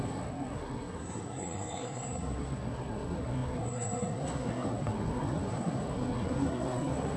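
Steady low background rumble, with a faint high tone about one and a half seconds in and again, briefly, about three and a half seconds in.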